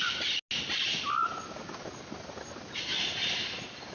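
Insects chirping in an even pulse of about three a second, with short whistled bird calls. The chirping fades about a second in and comes back briefly a little after three seconds.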